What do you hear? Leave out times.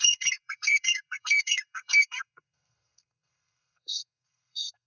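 Grey francolins calling.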